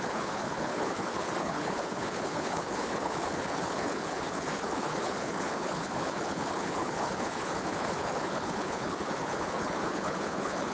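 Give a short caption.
Fast, shallow stream rushing over rocks in whitewater rapids: a loud, steady rush of water, close to the microphone.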